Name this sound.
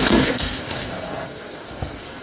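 paper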